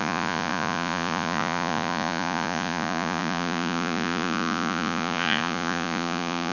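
Steady low machine hum made of several held tones, the strongest growing a little louder about halfway through. A short high chirp comes near the end.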